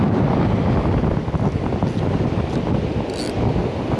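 Strong wind buffeting the microphone in gusts, with surf washing on the beach behind it and a few light clicks.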